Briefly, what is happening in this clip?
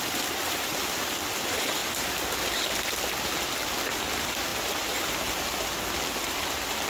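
Steady rain falling, a continuous hiss with scattered drops ticking on surfaces.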